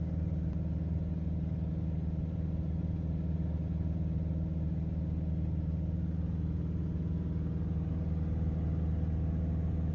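Piper Super Cub's piston engine and propeller running steadily in flight, heard from inside the cockpit.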